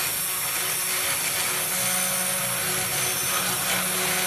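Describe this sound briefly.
Sainsmart Genmitsu 3018 desktop CNC router running a carving job: its spindle motor gives a steady whine while the bit cuts into a pine board.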